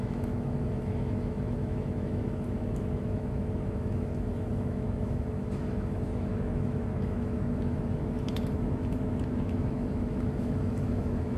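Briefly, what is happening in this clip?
Steady low rumble with a constant mechanical hum, as from a running engine or machine, with a few faint clicks scattered through it.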